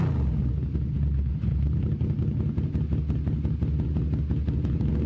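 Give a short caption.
Yamaha V-MAX 1700's 1,679 cc V4 engine running through a Voodoo Race Slip-On aftermarket exhaust, a steady deep rumble.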